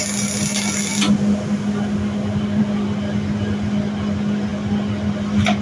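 Arc welding on a Jeep CJ7 frame during a body mount repair: a crackling hiss that cuts off about a second in as the arc stops, over a steady low hum. Near the end, two short loud bursts of noise in quick succession.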